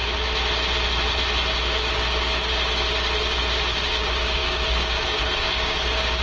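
Steady machine-like hum and hiss with a low drone and a few constant tones, unchanging throughout with no events: the background noise of a silent home-movie transfer.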